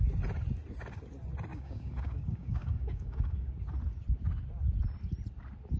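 A horse cantering on sand arena footing, its hoofbeats sounding as a run of soft, dull knocks over a low steady rumble.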